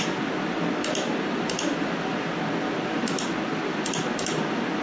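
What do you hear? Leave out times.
Computer mouse clicking: about ten short clicks at irregular intervals, some in quick pairs, over a steady low hiss.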